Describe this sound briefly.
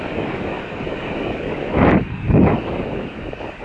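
Wind rushing over the microphone of a camera on a moving bike, steady throughout.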